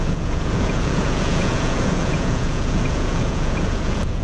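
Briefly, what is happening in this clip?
Heavy rain falling steadily on a car, heard from inside the cabin as an even, dense rain noise.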